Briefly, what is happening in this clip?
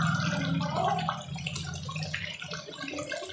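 Masala gravy simmering in a metal kadhai on a gas flame, with faint bubbling and small pops.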